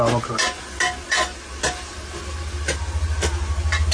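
Chicken pieces being washed and turned by hand in a bowl of water: a series of short wet knocks and squelches, about six in all. A low steady hum builds from about halfway.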